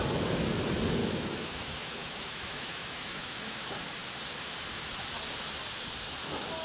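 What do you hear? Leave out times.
A steady outdoor hiss like wind on the microphone.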